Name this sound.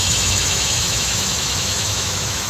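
insects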